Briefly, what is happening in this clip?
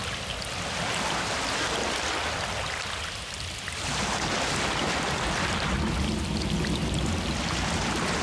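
Heavy rain falling in a wilderness thunderstorm recording, played from a nature-sound cassette.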